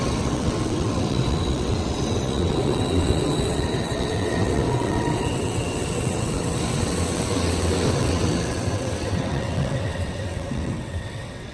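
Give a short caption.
Shinkansen Nozomi bullet train pulling out of the station past the platform.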